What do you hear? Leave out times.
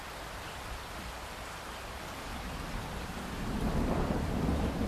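Steady rain falling.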